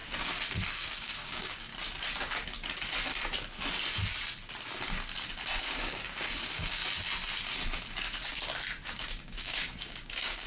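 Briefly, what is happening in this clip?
Foil wrappers of Panini Prizm soccer card packs being torn open and crumpled in irregular crinkling bursts.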